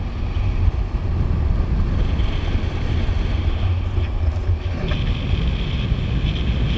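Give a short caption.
Wind rumbling on the microphone of a GoPro mounted outside a moving pickup truck, with the truck's road noise underneath.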